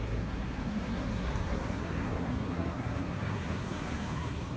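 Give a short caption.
A motor vehicle's engine running.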